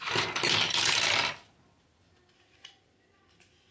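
Small plastic toy kitchen pieces clattering and rattling against one another for about a second and a half as a hand digs through the pile. A couple of light clicks follow.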